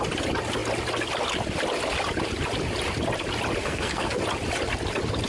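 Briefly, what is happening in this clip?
Wind buffeting the microphone, with a low rumble, over water slapping and splashing irregularly against the hull of a small Shellback sailing dinghy under way on choppy water.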